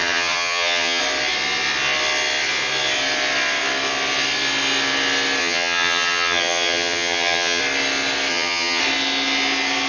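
SawStop table saw running with its blade cutting lengthwise through a long wooden strip fed along the rip fence. The cut runs as one continuous, even sound throughout.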